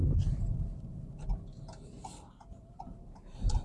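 Cabin noise of a Ford Focus driven over a rough, stony track: low thumps and rumble from the road at the start and again near the end, with an even light ticking, about three clicks a second, in between.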